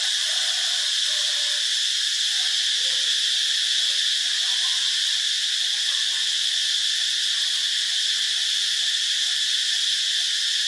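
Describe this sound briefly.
Cicadas singing in a loud, continuous high-pitched buzz that holds steady without a break.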